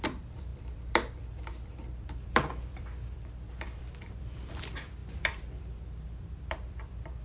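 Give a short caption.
Irregular light clicks and taps of a Phillips screwdriver and screw as a stand leg is fastened onto a flat-screen TV, over a low steady hum.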